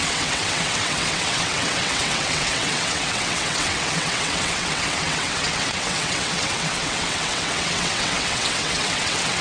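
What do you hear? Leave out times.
Steady rain falling, an even hiss with a few distinct drops standing out now and then.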